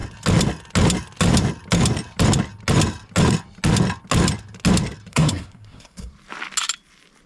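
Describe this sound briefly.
Repeated hard knocks of a pistol's Votatu PMD504 red dot sight being hammered against the edge of a plastic folding table as a durability test.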